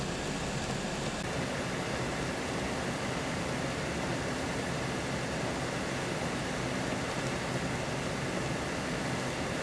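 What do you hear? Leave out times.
Heavy rain falling and splashing on standing floodwater, with scattered drip ticks.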